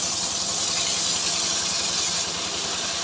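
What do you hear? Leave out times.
Homemade cart-mounted circular sawmill (a srekel) with its engine running steadily while the blade rips a log lengthwise into planks.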